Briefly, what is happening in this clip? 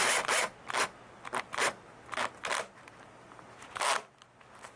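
Makita DF330DWX 10.8 V cordless driver drill driving a 16 mm wood screw into a softwood board. The motor runs in a series of short trigger bursts.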